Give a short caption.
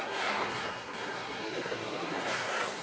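Coal hopper cars of a freight train rolling past on steel wheels: a steady rumbling rattle of wheels on the rails.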